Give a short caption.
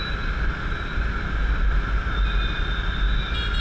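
Motorbike traffic heard from a riding scooter: a steady low rumble of engines and road noise.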